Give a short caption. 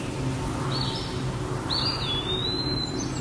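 Birds chirping in short calls.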